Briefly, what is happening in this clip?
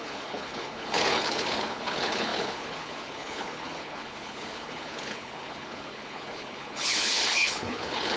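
Ponsse Scorpion harvester processing a stem: the machine's engine and hydraulics run steadily while the harvester head feeds and delimbs the trunk, and its chain saw buckles through the log in four short, loud cuts.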